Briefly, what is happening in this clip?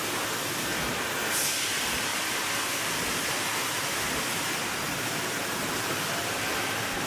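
Factory floor machinery.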